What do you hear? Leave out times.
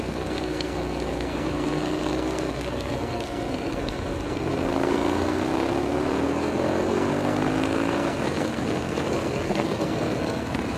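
KTM 990 SMT's 75-degree V-twin engine through a LeoVince aftermarket exhaust, heard while riding.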